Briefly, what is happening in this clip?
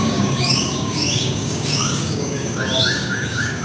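Several caged songbirds chirping and whistling.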